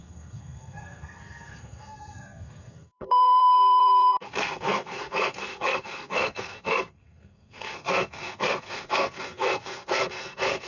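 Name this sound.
hand saw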